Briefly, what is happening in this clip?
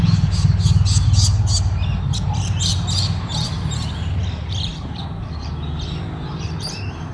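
Cessna 208B Grand Caravan's single PT6A turboprop passing overhead.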